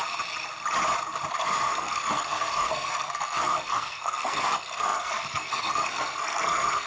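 Steady rush of wind and water around a small Sunfish sailboat moving under sail in strong wind: a dense, loud hiss that swells and dips slightly, with no let-up.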